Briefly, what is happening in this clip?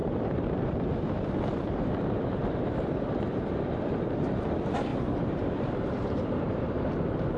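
Steady running of a chase boat's outboard motors at speed, with wind on the microphone.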